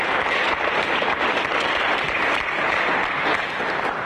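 Audience applauding: many hands clapping at once in a steady patter, easing off slightly near the end.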